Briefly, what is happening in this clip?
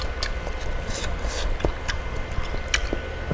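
A person chewing a mouthful of beef rib meatball with the mouth closed: wet, irregular chewing clicks and smacks.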